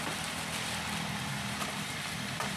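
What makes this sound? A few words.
clicks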